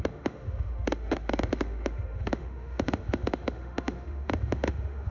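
Aerial fireworks bursting overhead, the shells' stars crackling in rapid clusters of sharp pops about every second, over a steady low rumble.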